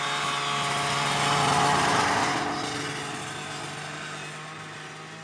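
Snowmobile engine passing close by, growing louder to a peak about two seconds in, then fading steadily as it drives away.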